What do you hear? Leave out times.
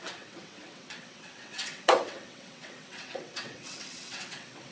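Scattered metal clicks and clanks as a steel control rod with a coil return spring is worked by hand against a notched lever plate on a small wheeled combine harvester.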